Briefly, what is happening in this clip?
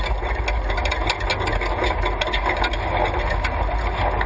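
Class 3 off-road race truck driving steadily at speed over a rough dirt trail: engine running under load, mixed with chassis and road noise.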